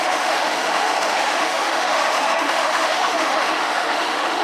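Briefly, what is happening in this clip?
Hot oil sizzling steadily in a pan as pieces of catfish and onion fry, with small scattered pops.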